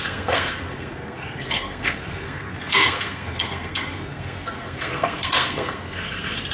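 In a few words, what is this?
bird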